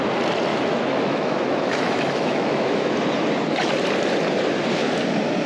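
Steady rushing of river rapids, with a couple of faint ticks.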